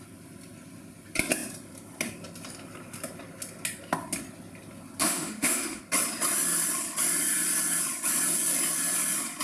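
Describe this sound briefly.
Electric hand blender with a chopper-bowl attachment blitzing roughly chopped onion, celery, tomato and fresh herbs. The motor runs in short pulses that stop and restart.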